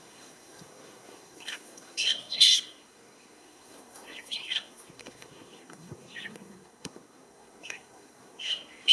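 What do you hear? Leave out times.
Male Japanese quail calling for a mate.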